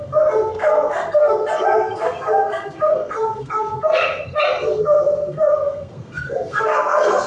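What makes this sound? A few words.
dog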